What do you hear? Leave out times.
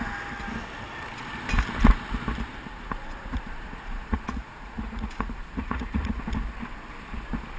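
Bicycle ride picked up by the bike's action camera.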